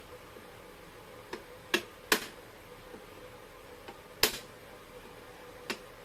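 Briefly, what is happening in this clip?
Small ball-peen hammer lightly tapping a steel punch held against an old ceiling fan motor's hub: about ten faint, sharp metallic taps at uneven intervals, some in quick pairs.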